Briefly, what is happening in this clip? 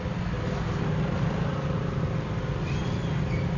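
Street noise: people talking in the background and motorcycles passing, over a steady low rumble.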